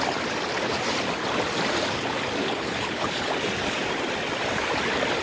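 Floodwater flowing across a highway, a steady rushing noise that cuts off suddenly near the end.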